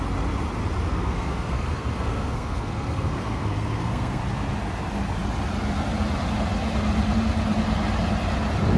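Steady rumble of distant road traffic, getting a little louder near the end.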